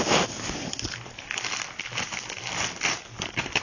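Packaging crinkling as it is handled, with irregular sharp crackles, loudest at the start.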